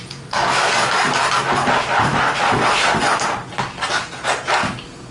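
Toy train's wheels scrubbing back and forth across a paint-covered canvas in quick, scratchy rubbing strokes. It starts about half a second in and stops near the end.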